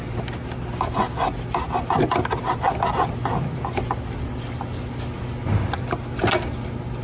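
Rattling clicks and scrapes of metal as the high-pressure fuel pump is wiggled and worked loose from its mount on a 2.4 Ecotec direct-injection engine, ending in one sharp click near the end.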